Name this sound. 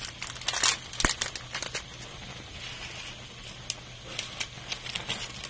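plastic packet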